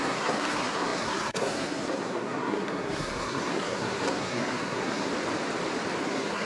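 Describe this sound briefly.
Fast, shallow river running over rocks: a steady rush of flowing water.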